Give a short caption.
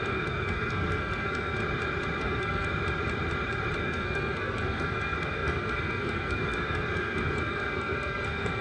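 Vevor diesel air heater running steadily. The blower fan gives an even whine made of several steady tones, over a low rumble.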